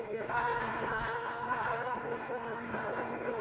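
Coaches and spectators shouting to the wrestlers during a bout, several raised voices overlapping; the shouting gets louder about half a second in.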